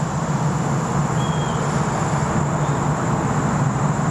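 A steady low rumble with a hiss above it, even throughout, with no single distinct event.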